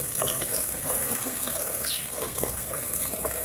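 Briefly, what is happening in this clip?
Steady trickling and splashing of water running into a garden koi pond, with small drips and plops throughout.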